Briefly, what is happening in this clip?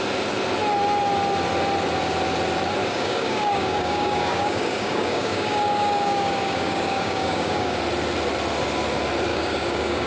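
Volvo BM 861 articulated dump truck running, a loud heavy mechanical din with repeated high squeals that wobble in pitch.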